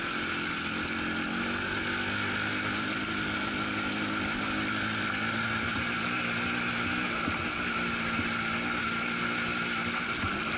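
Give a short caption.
Quad bike engine running steadily under way, heard from on board, its note rising and falling a little with the throttle, over a continuous rush of wind and tyres on gravel.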